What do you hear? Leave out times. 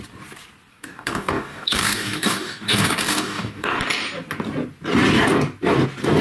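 Drilled steel flat bars, bolts and locking pliers clinking and clattering on a workbench as metal parts are clamped and bolted together by hand.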